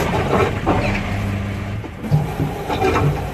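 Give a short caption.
Hoover Dynamic Next front-loading washing machine in the main wash, the drum tumbling the wet load.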